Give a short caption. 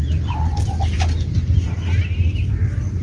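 Chickens clucking, with quick runs of high chirps scattered throughout, over a steady low hum.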